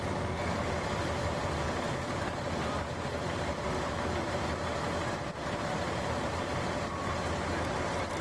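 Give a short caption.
Drag-racing car engines, a Plymouth Duster's among them, idling loudly and steadily while the cars sit staged at the starting line.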